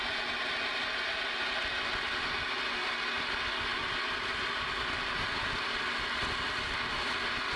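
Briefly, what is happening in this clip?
Steady static from a Galaxy DX-2547 CB base station's receiver speaker, a loud hiss with faint steady tones in it, as the radio is stepped across the channels.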